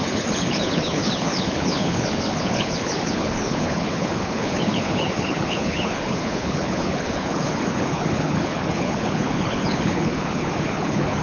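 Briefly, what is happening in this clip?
Steady rush of a fast, shallow stream over rocks.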